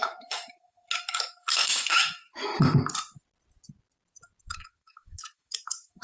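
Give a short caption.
Scattered clicks and scrapes of small metal parts being handled: M-LOK T-nuts and screws being worked onto a rifle handguard.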